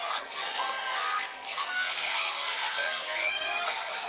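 Football spectators shouting and cheering during a running play: many high, overlapping voices yelling at once, with no single voice standing out.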